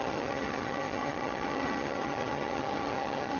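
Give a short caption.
Mazak CNC lathe running a program: a steady machine hum with several held tones while the turret moves in toward the part.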